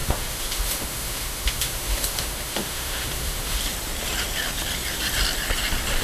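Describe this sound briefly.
Scattered light clicks and taps from a plastic toy doll stroller being pushed across the floor, over a faint steady hiss.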